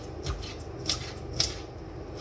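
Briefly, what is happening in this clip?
Kitchen knife cutting bell pepper on a cutting board.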